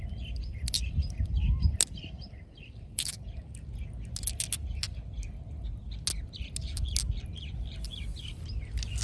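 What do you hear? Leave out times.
Small birds chirping in the background over a low rumble, with scattered light clicks and splashes as stones are picked out of shallow water by hand.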